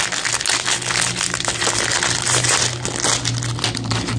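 Thin clear plastic wrapper of a fortune cookie crinkling and tearing as it is pulled open by hand, in a dense run of sharp irregular crackles.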